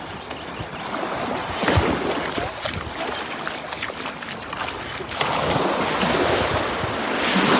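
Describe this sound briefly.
Surf washing up on the beach, with some wind on the microphone.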